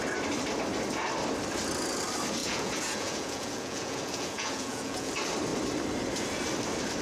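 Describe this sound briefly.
Caterpillar 390F L excavator working a Hydraram HCC-95V hydraulic concrete crusher on a bridge, its engine and hydraulics running with a steady hum. Irregular cracks and knocks of concrete being crushed and breaking come through over it.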